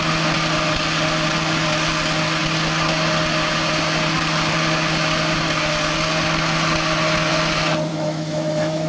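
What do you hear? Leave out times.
Home treadmill running: a steady motor hum under a loud hiss from the belt.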